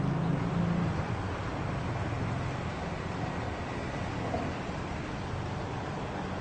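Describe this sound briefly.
City route bus's diesel engine pulling away.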